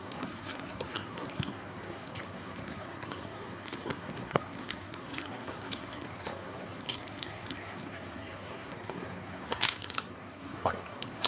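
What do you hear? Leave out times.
Close-up eating sounds of a person eating rice and curry: chewing and mouth sounds with scattered sharp clicks and smacks, some in quick clusters, over a steady low hum.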